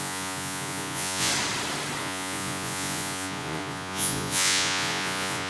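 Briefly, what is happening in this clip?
Forge-shop noise from a 7000-ton mechanical hot forging press at work.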